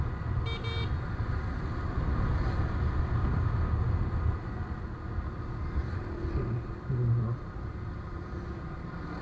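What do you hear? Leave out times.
Motorcycle riding through town traffic.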